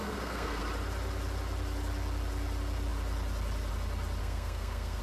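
Ford 5.4 L three-valve V8 in a 2010 F-150 running at fast idle moments after a cold start, steady and loud, while its oil pressure builds toward about 60 psi.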